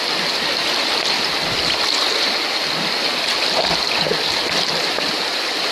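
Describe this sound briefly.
Rushing river water, a steady hiss with a few faint ticks and splashes scattered through it.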